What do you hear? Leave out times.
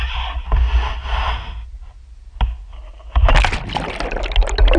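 A frog gig stabbing into the grassy, muddy shallows of a pond, heard close up from a camera fixed to the gig's pole.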